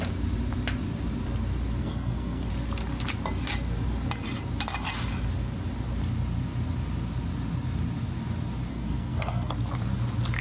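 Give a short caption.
Kitchen clatter: metal ladle, pans and tongs clinking now and then over a steady low rumble from the gas burners and kitchen.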